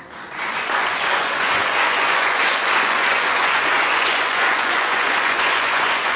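Audience applauding: a few scattered claps, then a second or so in it swells into full, steady applause.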